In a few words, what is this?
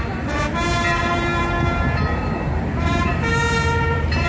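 brass band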